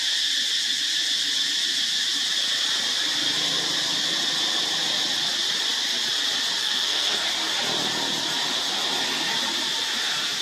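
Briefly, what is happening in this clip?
Insect chorus in a forest: a steady, high-pitched drone that does not let up.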